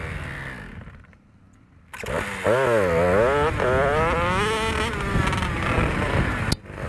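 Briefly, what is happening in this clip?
Enduro dirt bike engine being ridden along a trail, its revs rising and falling again and again with the throttle.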